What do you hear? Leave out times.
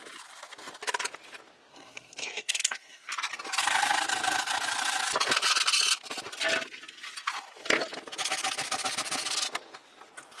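Hand scrubbing of a toaster's sheet-metal housing.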